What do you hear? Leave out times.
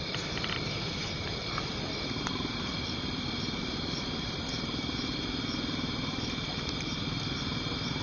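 Night insects chirping steadily, a constant high-pitched trill.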